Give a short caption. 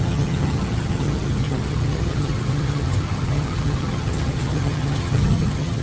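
Cars and a box truck driving past on a rain-soaked road, their tyres hissing through standing water and their engines swelling as each goes by, over the steady noise of heavy rain.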